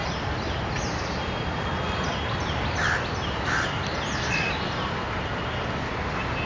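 Outdoor ambience: a steady background hiss with small birds chirping on and off, and two short harsh calls about two and a half and three and a half seconds in.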